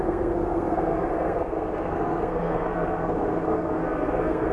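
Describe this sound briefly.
Steady droning noise with a low hum underneath.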